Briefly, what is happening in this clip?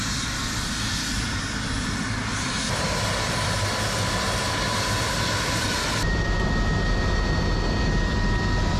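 Helicopter engine and rotor noise: a steady whine over a dense low rumble.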